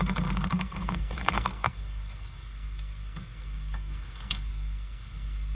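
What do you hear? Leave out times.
Metal tweezers working the ends of paper strips on a woven painting.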